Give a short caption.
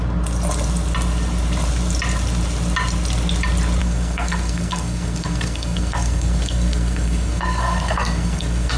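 Sliced garlic sizzling in olive oil in a nonstick frying pan, stirred with a wooden spatula that knocks and scrapes against the pan.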